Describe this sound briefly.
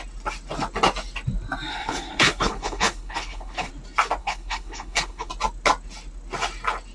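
Small foam ink blending tool dabbed and rubbed along the edges of a paper planner page, distressing it with ink.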